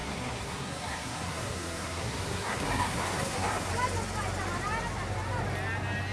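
A Hino garbage truck's diesel engine running as the truck crawls past close by, a steady low drone that grows louder from about two seconds in as it draws alongside. Voices of people nearby chatter over it.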